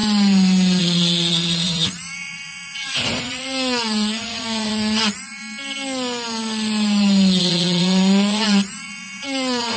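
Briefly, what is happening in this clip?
Handheld pen-style rotary engraving tool grinding into cured epoxy resin: a high motor whine whose pitch sags as the bit bites and springs back up, over a gritty grinding hiss.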